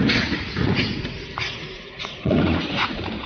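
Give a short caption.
A car running into a young street tree and over the curb.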